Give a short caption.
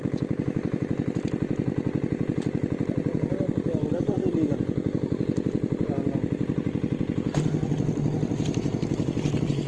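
A small engine running steadily at constant speed, with a fast even pulse.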